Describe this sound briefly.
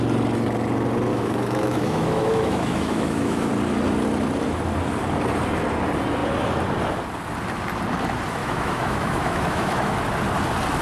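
City street traffic noise: cars and TTC streetcars passing, a steady mix of engine and tyre noise.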